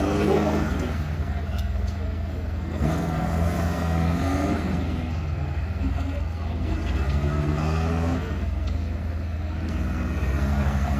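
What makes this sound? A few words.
car engine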